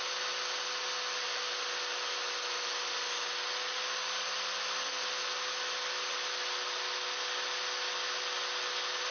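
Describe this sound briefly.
Small angle grinder running steadily with a sanding disc against a steel knife blade.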